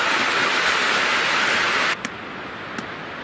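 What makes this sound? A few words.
ocean surf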